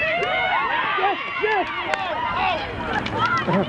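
Field hockey spectators shouting and cheering over one another, many excited voices at once, with a few sharp clacks of hockey sticks.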